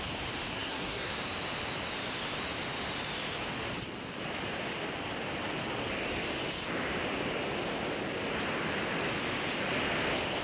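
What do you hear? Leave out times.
Steady rushing wind buffeting a helmet-mounted camera's microphone during a parachute descent under an open canopy.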